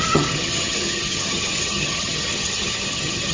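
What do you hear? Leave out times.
Masala and water simmering in an open aluminium pressure cooker: a steady bubbling hiss.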